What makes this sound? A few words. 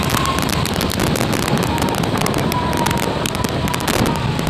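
firecrackers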